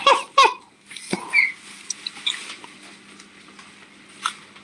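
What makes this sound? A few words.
human voice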